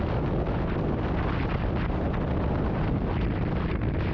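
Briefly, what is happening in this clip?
Heavy, steady wind noise buffeting the microphone of a Harley-Davidson V-Rod cruising at road speed on a wet road, with the bike's V-twin engine running evenly underneath.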